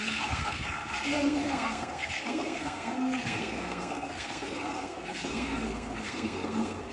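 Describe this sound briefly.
Buffalo being milked by hand: squirts of milk hissing into a steel bucket, in a steady rhythm.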